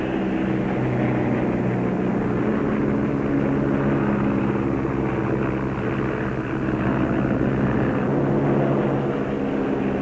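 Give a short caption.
Propeller aircraft engine droning steadily, with a slight waver in level.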